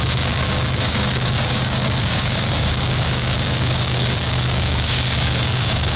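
Norfolk Southern diesel-electric freight locomotives passing close by one after another. Their engines make a loud, steady, low drone over the rumble of wheels on the rails.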